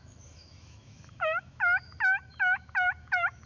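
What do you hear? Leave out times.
Turkey yelping.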